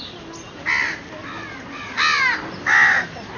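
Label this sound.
crow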